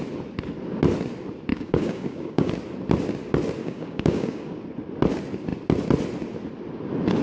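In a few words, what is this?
fireworks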